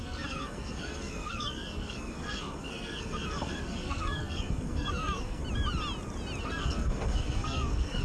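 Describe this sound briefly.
Many seabirds calling at once from a colony, a dense, overlapping chatter of short chirping calls over a low rumble of wind and sea.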